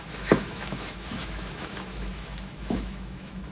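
Soft rustle of quilted jacket fabric being handled, with a few faint clicks as sewn-on snap fasteners on the sleeve are worked open; the snaps are new and still stiff.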